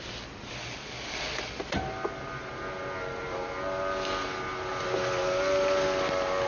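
A sharp click as the light stalk of a 2002 Smart Fortwo CDI is switched, then a faint, steady electrical whine of several tones that sets in right after and grows a little louder. This is the unexplained noise that comes on when the lights ('dimmers') are turned on.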